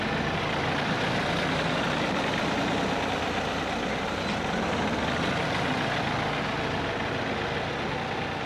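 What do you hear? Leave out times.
Tractor engine running.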